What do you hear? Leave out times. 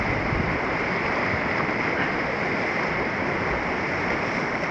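Whitewater rapids rushing and churning around a kayak's hull, heard up close from the boat as a steady, unbroken rush of water.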